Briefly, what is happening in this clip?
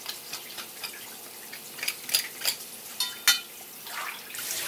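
Tap water running steadily from a hose onto a longtooth grouper head as it is rinsed and scraped with a knife, with scattered small clicks and scrapes.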